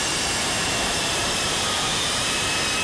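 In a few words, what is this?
circular saw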